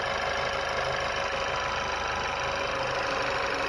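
GM 1.5-litre turbocharged four-cylinder engine idling steadily, heard up close in the open engine bay.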